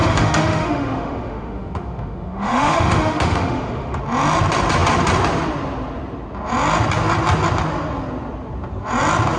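A car engine revving again and again, its pitch rising and falling about every two seconds, each rev with a burst of hiss.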